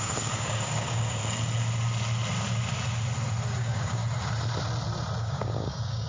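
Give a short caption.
ATR 72 twin-turboprop airliner on its take-off roll at take-off power.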